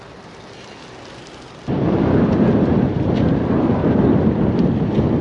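A faint, even outdoor hiss for about two seconds, then a sudden jump to loud wind buffeting the microphone of a camera carried on a moving bicycle, a dense low rumble.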